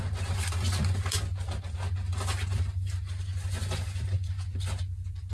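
Soft rustling and small clicks over a steady low hum, with one sharp click about a second in.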